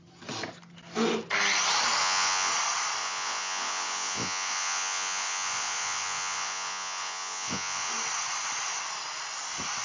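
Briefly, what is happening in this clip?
Sliding compound miter saw making repeated kerf cuts across a wooden beam to waste out a notch.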